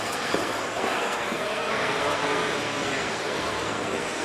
L'aquila, Portici quattro Cantoni - 2017-05-29 06-Portici 4 Cantoni